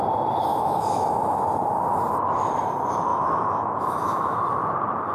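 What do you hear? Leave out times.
Storm wind blowing steadily, with a slowly rising and falling whistle-like pitch.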